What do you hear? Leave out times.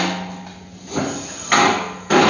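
Welded steel-tube hood frame of a homemade minitractor, hinged on a gas strut, being worked by hand: three sharp metallic clanks that ring out briefly, the last two close together. With the strut mounted upside down, the hood is said no longer to bounce.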